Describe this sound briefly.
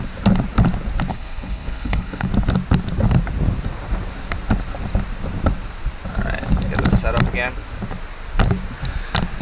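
Handling noise from a camera tripod whose legs are being collapsed and reset: a string of irregular clicks and knocks over a steady background noise.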